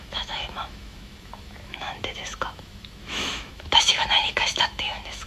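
A young woman whispering in short phrases, louder in the second half.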